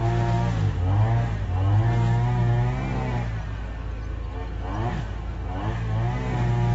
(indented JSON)
{
  "title": "Lavacquerie, France - Chain Saw",
  "date": "2015-08-21 10:27:00",
  "description": "Chain Saw near Les Esserres\nBinaural recording with Zoom H6",
  "latitude": "49.68",
  "longitude": "2.10",
  "altitude": "174",
  "timezone": "Europe/Paris"
}